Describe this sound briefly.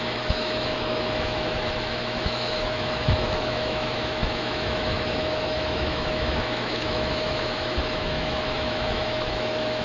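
Shark Navigator upright vacuum running steadily with a constant motor whine as it works over a shaggy rug, with scattered sharp clicks and crackles of debris being sucked up.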